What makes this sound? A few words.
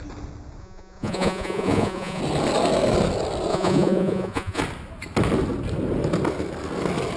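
skateboard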